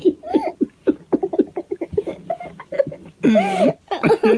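A man and a young child laughing and giggling in short, choppy bursts, with a high squeal from the child about three and a half seconds in.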